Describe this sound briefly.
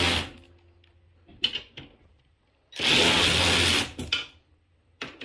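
Cordless electric ratchet with an extension spinning out 12 mm rack bolts.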